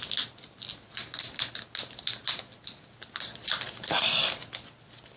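Trading cards being handled: a run of quick, light, irregular clicks and snaps as cards are flicked through and sorted. About four seconds in comes a louder half-second crinkle of a foil booster-pack wrapper.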